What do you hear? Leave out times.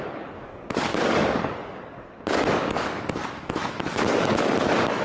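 Magnum Santa Domingo 200-shot firework battery firing: a long string of shots, each bang trailing off in a fading hiss of the bursting stars.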